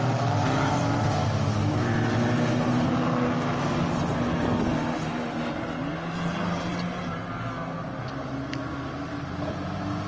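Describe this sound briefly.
Engines of several banger racing cars running and revving hard as the pack laps the track.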